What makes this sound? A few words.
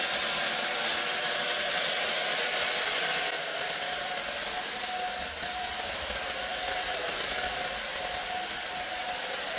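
paint sprayer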